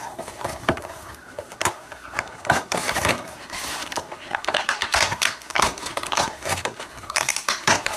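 Cardboard Funko Pop box opened and its thin clear plastic clamshell insert slid out and pried apart: irregular crinkling, scraping and sharp clicks of the plastic.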